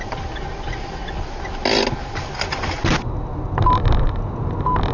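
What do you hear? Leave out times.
Steady rumble of a car on the road.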